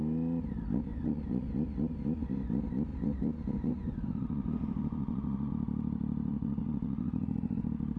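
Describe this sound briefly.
Triumph 675 inline-three motorcycle engine under way: it pulls up through the revs.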